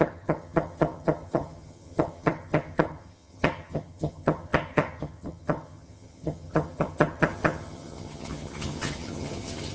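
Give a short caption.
Knife chopping on a cutting board.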